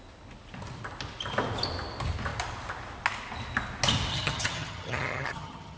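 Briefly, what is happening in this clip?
Table tennis ball bouncing and clicking off the table, bats and floor, each bounce a short, clear high ping, with scattered sharp clicks of play.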